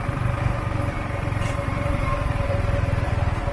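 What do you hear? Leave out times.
City road traffic heard from a motorbike moving slowly in a jam: the low engine noise of the cars, pickups and scooters around it, with a steady whine under it all. A few engines rev up and pass.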